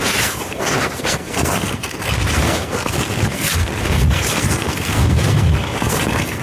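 Cloth rubbing and scraping over a phone's microphone while it records from inside a pocket, in short irregular rustles, with muffled low rumbles around the middle.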